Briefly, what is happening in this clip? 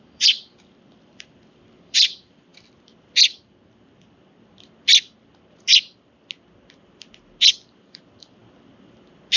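Eurasian tree sparrows chirping.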